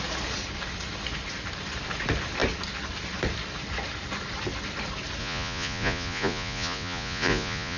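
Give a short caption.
Light, scattered clicks of chopsticks against plates while stir-fried rice noodles are eaten, over a low steady hiss.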